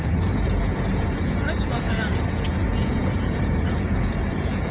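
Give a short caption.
Steady low rumble of a moving road vehicle's engine and tyres, heard from on board.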